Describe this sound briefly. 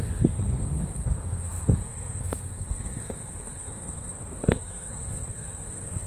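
A steady high-pitched insect drone, over a low rumble of wind on the microphone, with scattered light clicks from handling.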